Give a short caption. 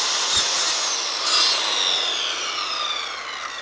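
Corded circular saw starting up and cutting along a wooden board with a steady high whine.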